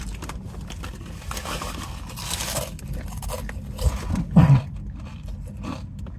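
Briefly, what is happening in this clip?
Crunching and chewing of Cool Ranch Doritos tortilla chips.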